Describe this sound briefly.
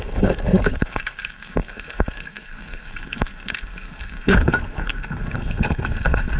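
Underwater sound picked up by a diving camera: water movement and gurgling with scattered clicks and several sharp knocks.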